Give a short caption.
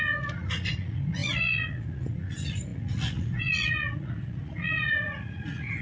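Very young kitten mewing over and over.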